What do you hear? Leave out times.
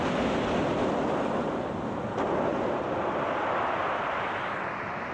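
Sea waves breaking and washing up the shingle beach.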